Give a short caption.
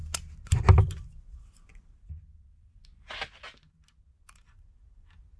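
Small metallic clicks and scrapes as a screwdriver pushes the oil pump's timing chain against a steel rule to measure chain slack.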